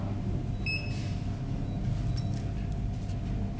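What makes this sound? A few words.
clicks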